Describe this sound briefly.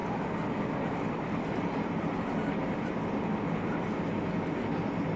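Running noise of a JR West 221 series electric multiple unit under way, heard inside its motor car KuMoHa 221-70: a steady rumble of wheels on rail and running gear.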